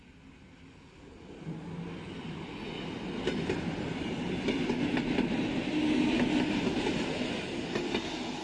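Polregio EN57 electric multiple unit passing close by, its wheels clattering over the rails with scattered sharp clicks. The sound builds from about a second in, is loudest past the middle and fades near the end.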